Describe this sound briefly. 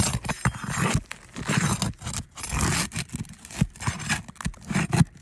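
Asphalt roof shingles being lifted and handled for a repair test: repeated irregular scraping and crackling of the gritty shingle tabs, with sharp knocks mixed in.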